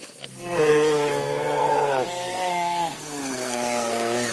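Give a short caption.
Two Eurasian brown bears fighting, giving loud, drawn-out roars that rise and fall in pitch.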